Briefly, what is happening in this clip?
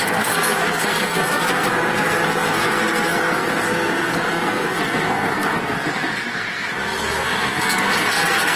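Caterpillar D8R crawler dozer's diesel engine running under load while pushing dirt.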